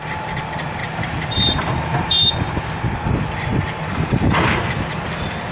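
Diesel engine of a tracked hydraulic excavator running at a worksite, with scattered knocks. Two short high beeps sound in the first half, and a brief rush of noise comes near the end.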